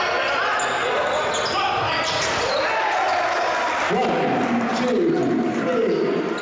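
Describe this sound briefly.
Basketball game sound in a large gym: indistinct overlapping voices from players, bench and crowd, with a basketball bouncing on the hardwood.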